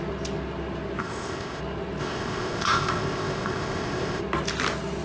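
A sharp click about two and a half seconds in, then a few lighter knocks near the end as the taped-down drawing board is shifted on the tabletop, over a faint steady hum.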